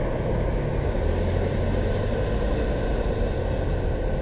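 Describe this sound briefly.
A car driving on city roads: steady road and tyre noise with a low rumble underneath.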